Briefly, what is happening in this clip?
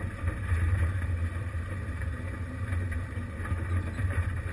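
1988 Jeep Wrangler YJ engine running at low revs as it crawls over a loose rock trail. Scattered knocks and crunches come from the tyres and chassis on the rocks.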